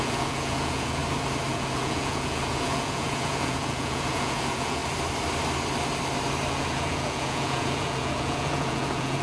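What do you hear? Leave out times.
Helicopter in cruising flight heard from inside the cabin: a steady drone of engine and rotor with a strong constant hum and a low throb underneath.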